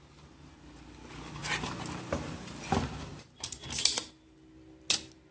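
Handling noise as a circuit board is turned over, then three sharp clicks about a second apart: a spring-loaded desoldering pump being fired to suck solder off a power transistor's legs.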